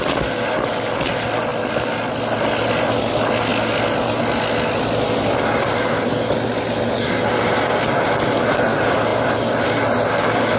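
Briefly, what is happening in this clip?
Bissell CleanView vacuum running with its hose nozzle sucking small debris (confetti, sequins, beads, buttons, pistachio shells) off a carpet: a steady motor hum under a light crunch and rattle of bits clattering up the hose.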